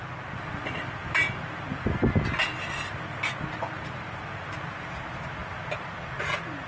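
Hands washing whole raw chickens in a metal basin of water: splashing and sloshing, with a few sharp knocks and clinks against the basin, the loudest about two seconds in.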